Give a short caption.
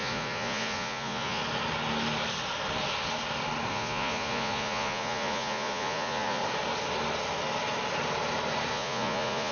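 New Holland Articulée 2025 self-propelled forage harvester picking up a grass windrow and chopping it for silage. Its engine and chopping gear run steadily under load with a high whine as it drives past.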